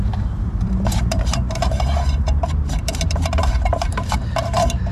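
Spatula scraping and tapping around a thin-bottomed camping frying pan, stirring a butter-and-flour roux: a quick, irregular run of small clicks and scrapes that starts about a second in.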